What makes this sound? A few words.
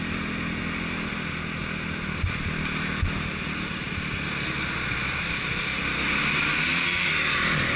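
motorcycle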